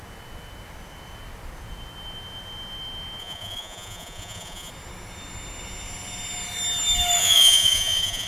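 High whine of an electric ducted-fan RC jet in flight. The whine steps up in pitch about three and a half seconds in as the throttle opens. Near the end the jet makes a fast low pass, swelling loudest and dropping in pitch as it goes by.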